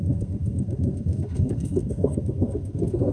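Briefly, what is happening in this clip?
Thin, flexible round chopping board shaken back and forth by hand as a wobble board, giving a rapid low wibbly-wobbly wub-wub. It comes in three short bouts.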